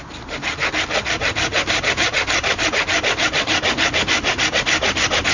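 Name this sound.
hand saw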